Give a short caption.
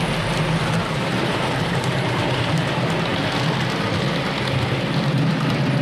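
Hornby 00 gauge model trains running on the layout track.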